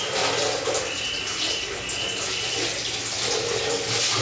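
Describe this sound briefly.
Kitchen tap running into a steel sink while leafy greens are rinsed in a plastic basin, the water splashing unevenly as the leaves and basin are moved under the stream.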